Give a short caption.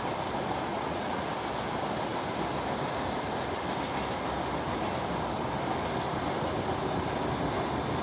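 Freight train of covered hopper wagons rolling past, a steady loud noise of wheels running over the rails.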